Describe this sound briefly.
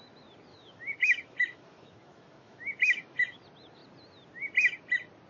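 American wigeons calling.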